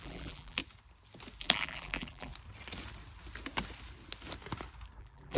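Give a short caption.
Irregular knocks and crunches of a long-handled digging tool working the soil at the base of a bamboo clump, with dry leaf litter rustling between strokes.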